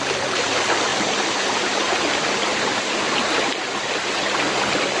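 Steady rush of flowing creek water: an even, unbroken hiss.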